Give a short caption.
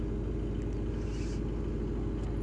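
Engine running steadily at idle: an even, unchanging drone.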